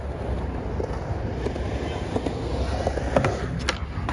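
Skateboard wheels rolling over concrete with a steady rumble, then a few sharp clacks near the end as the board pops and lands, the last clack the loudest.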